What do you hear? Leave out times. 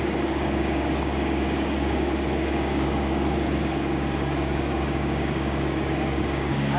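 Steady drone of an idling diesel engine.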